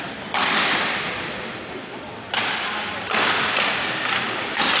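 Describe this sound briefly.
Steel swords striking plate armour and shields in an armoured sword-and-shield duel.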